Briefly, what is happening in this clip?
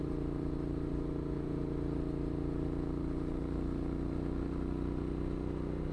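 Yamaha 689 cc parallel-twin motorcycle engine running steadily under way, with wind rush over the microphone.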